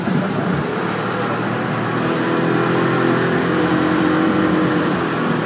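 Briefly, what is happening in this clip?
Speedboat's outboard motor running at speed over the rush of the wake and spray.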